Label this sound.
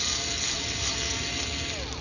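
cordless screwdriver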